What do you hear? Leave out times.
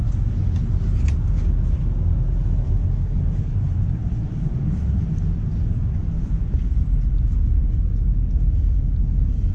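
Steady low rumble inside the passenger car of an ES2G Lastochka electric multiple unit running on the rails.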